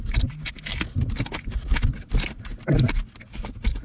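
Ratchet clicking in short, irregular runs as it turns a squeeze-type oil filter wrench to loosen an engine oil filter, with a few dull knocks of metal among the clicks.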